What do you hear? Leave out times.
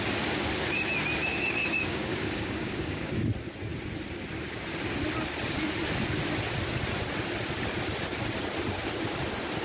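Steady rushing and splashing of fountain jets falling into a pool, mixed with wind.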